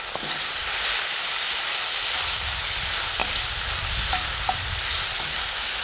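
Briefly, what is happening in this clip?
Cubed beef searing in a hot cast iron skillet, a loud steady sizzle, with sliced peppers and onions added to the pan.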